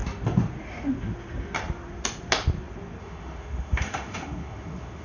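Scattered sharp taps and clicks from a child handling toys: hands slapping a rubber football, then plastic toys knocking together when he reaches into the pile about four seconds in.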